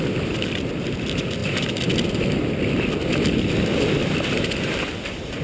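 Wind buffeting the microphone while skiing downhill, with skis scraping and hissing over slushy snow; a steady, loud rumble with a few small ticks.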